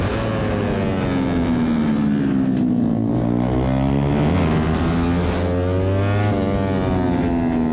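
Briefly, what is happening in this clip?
Yamaha R15 V3 single-cylinder engine heard onboard at racing speed, its pitch climbing and dropping again and again as it accelerates up through the gears and backs off for corners, with wind rush.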